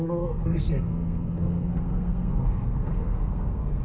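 Car cabin noise while driving along a highway: a steady low rumble of road and engine with a constant hum. A short bit of voice comes in the first second.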